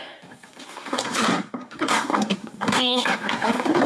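Hard plastic toy jet (L.O.L. Surprise! OMG Remix plane) being handled and turned onto its side: a few knocks and clatters of plastic, the loudest about one and a half seconds in.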